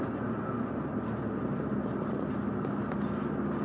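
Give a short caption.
Cabin noise of a moving route bus: the diesel engine running under steady road noise, its note stepping in pitch a few times.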